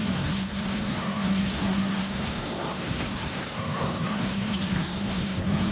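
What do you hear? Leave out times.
Automatic bag-packing machinery running: a steady hum under a constant hiss.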